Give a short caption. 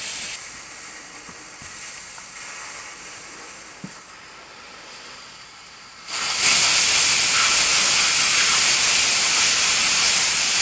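High-pressure air hissing out of a Hatsan Gladius PCP air cylinder through a screwed-on degassing tool as the cylinder is emptied.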